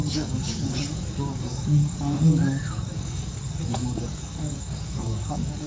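Steady high-pitched drone of insects, with a brief rising-falling squeak about two seconds in.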